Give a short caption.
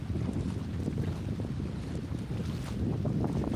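Wind rumbling on the microphone over rushing, splashing water, heard aboard a small watercraft moving over shallow sea. The rumble swells and eases without stopping.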